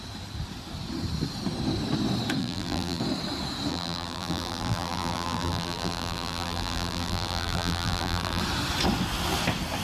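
Bagnall 0-4-0ST saddle-tank steam locomotive moving past at low speed: a low rumble under a thin, steady high tone, with a sharp click about two seconds in and two more near the end.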